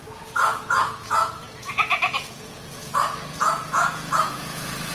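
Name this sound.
animal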